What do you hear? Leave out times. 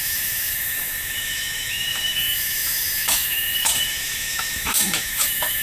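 Forest insects chirping steadily in a repeating high-pitched chorus, with about seven sharp knocks of bamboo being handled and struck.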